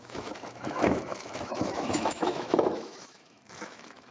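Metal TV wall-mount bracket being picked up and handled: a run of metallic clinks and rattles for about three seconds, with a short high ring about two seconds in, then quieter.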